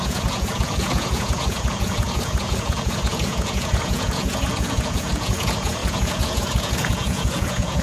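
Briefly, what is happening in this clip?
Antique Little Giant steam engine running steadily, with a fast, even beat.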